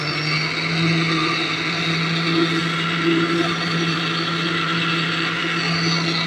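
Electric blender jar running steadily at speed, its motor giving a continuous hum as it whips milk, lemon juice and oil into eggless mayonnaise.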